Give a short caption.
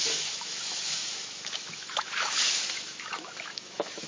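Water swishing and dripping around a canoe.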